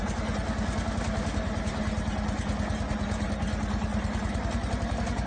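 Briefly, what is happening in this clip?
Small tractor's engine running steadily as it drives a front-mounted reaper through standing crop.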